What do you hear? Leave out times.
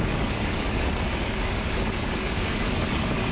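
Motorcycle riding at road speed: steady wind rush on the microphone with the engine's hum underneath.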